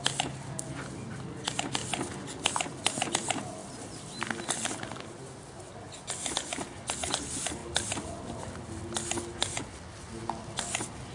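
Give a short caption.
Kelpie/collie-cross sheepdogs scampering and snapping on grass while a hose-gun sprays water jets at them: a busy run of quick rustles, clicks and patters, with short bursts of spray hiss.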